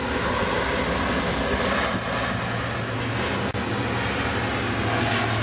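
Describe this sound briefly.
C-130 Hercules's four turboprop engines running loudly as it lands and rolls out along the runway.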